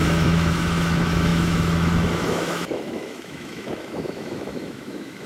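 A loud, steady engine drone with a low hum starts suddenly, then about two and a half seconds in cuts to a quieter, uneven idle from the small engine of a rice harvester converted to carry rice sacks.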